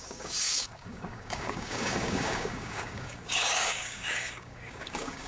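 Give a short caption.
Divers splashing into the sea off the side of a boat.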